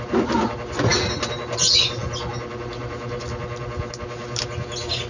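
Enamelled copper wire being worked by hand into the slots of an alternator stator: scattered light scratches, squeaks and clicks, the sharpest a scrape about two seconds in, over a steady low hum.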